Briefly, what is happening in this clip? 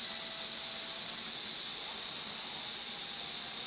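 Five-axis CNC router spindle cutting into a wooden door panel: a loud, steady, high hiss that runs without a break while the bit routes the wood.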